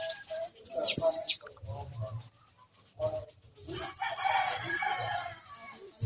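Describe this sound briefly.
Domestic turkeys calling as they peck at leafy greens.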